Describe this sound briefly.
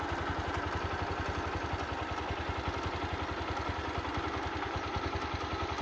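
Engine idling steadily with a fast, even pulse that does not change throughout.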